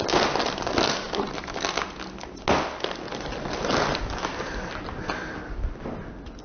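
Plastic wrapping on a rolled futon mattress crinkling and rustling as it is handled, cut and begins to unroll, with a few sharp clicks, the loudest a little under two and a half seconds in.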